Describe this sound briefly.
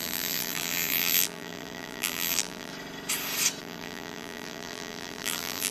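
Skinpro 1 water dermabrasion machine's pump humming steadily, while its suction handpiece, worked over the skin of the nose, gives short, irregular hissing slurps as it draws in water and air.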